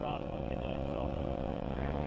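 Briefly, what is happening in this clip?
Dirt bike engine running under way along a trail, the revs rising and falling with the throttle a few times, with heavy low rumble from wind on a helmet-mounted microphone.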